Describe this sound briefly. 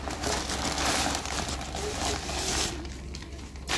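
Plastic mailing bag being cut with scissors and torn open by hand.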